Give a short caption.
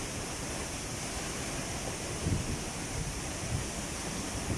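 Tall waterfall falling down a rock face: a steady rushing hiss of water.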